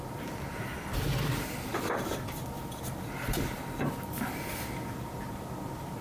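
Handling sounds of wooden strips, pegs and a plastic glue bottle on a workbench: a short rustle, a sharp click about two seconds in, then a few light knocks.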